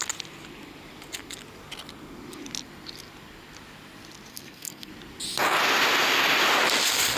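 Green fuse of a Spanish trueno firecracker catching and burning with a loud, steady hiss that starts suddenly about five seconds in. Before it there are only a few faint clicks and taps.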